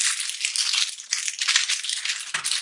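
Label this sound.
plastic bag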